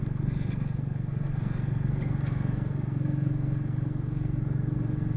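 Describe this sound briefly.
Royal Enfield Meteor 350's single-cylinder engine running steadily while the motorcycle cruises, over a steady rush of wind and road noise.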